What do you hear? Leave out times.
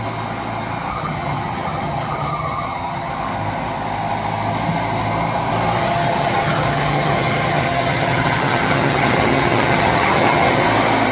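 Kubota tractor's diesel engine running steadily under load while its front blade pushes and grades loose soil.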